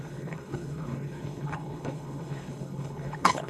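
Steady low electrical hum of an open refrigerator running, with a single sharp click near the end.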